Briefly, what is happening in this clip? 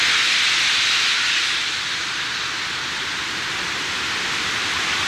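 Steady rushing noise of the Mirage volcano attraction's waterfalls pouring down the rock into the lagoon, with hissing from the steam effects as the eruption dies down.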